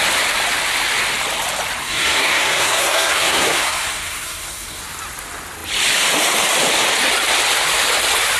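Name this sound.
ocean waves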